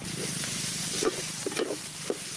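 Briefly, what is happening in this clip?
Oil sizzling hard around onions, green chillies and greens frying in a pan, with stirring and sharp clinks of a utensil on the metal.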